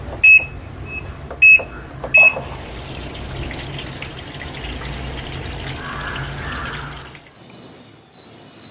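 Top-loading washing machine's control panel beeping three times as its buttons are pressed, then a steady hiss of water running into the drum for about five seconds before it cuts off.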